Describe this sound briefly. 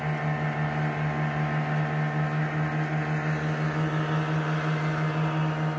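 Small fishing boat's outboard motor running steadily at speed, a constant hum with a regular pulse in its loudness, with water rushing past the hull.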